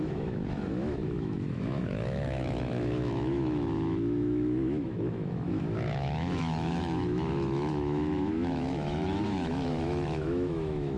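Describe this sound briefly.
Honda XR100R's small single-cylinder four-stroke engine ridden hard, revving up and dropping back over and over as the rider shifts and brakes for turns, heard close up from the bike itself.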